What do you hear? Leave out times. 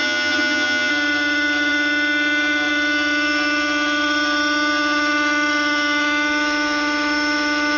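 JR Venture 30 radio-controlled helicopter with an OS 46 two-stroke glow engine, running steadily in flight with a high-pitched engine and rotor whine.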